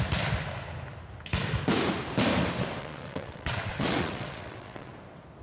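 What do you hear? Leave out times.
Aerial fireworks shells going off close by.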